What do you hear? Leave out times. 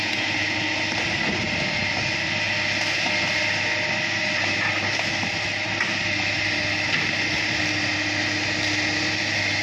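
Tracked excavator's diesel engine running steadily as the machine works, with a constant high whine over the low drone.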